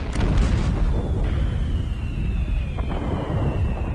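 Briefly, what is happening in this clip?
Artillery explosions.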